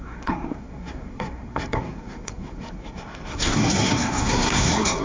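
Budgies in a wire cage: a few scattered sharp clicks against the bars, then about three and a half seconds in a louder flurry of rustling and rapid clicks as a budgie moves and flutters about the cage.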